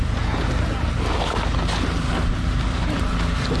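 A steady low mechanical drone, as of an engine running nearby, with faint voices in the background.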